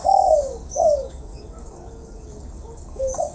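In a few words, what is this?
dove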